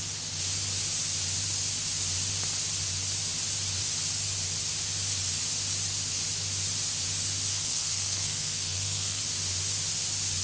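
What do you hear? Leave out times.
Steady loud hiss of an audio recording's noise floor, with a low electrical hum underneath.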